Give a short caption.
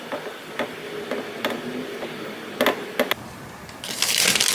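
Clear plastic treat bags crinkling and rustling in repeated bursts as small baked madeleines are slipped into them and handled.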